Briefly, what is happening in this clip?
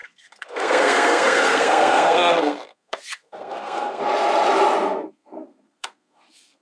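Walls of small magnetic balls being slid and rubbed along a board, making long stretches of scraping noise.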